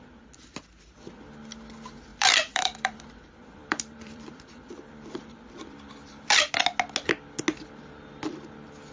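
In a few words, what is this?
pop tube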